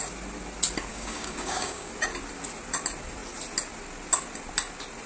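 Metal forks clicking and scraping against a plate as noodles are twirled and lifted: faint, irregular light clicks, roughly one or two a second.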